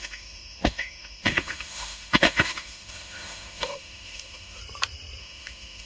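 Dry twigs snapping as kindling is broken and laid on bare dirt for a campfire: a handful of sharp cracks in the first five seconds, the loudest about a second in. Beneath them night insects chirr steadily.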